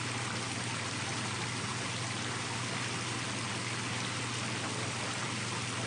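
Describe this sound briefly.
Shower running: a steady, unbroken spray of water falling.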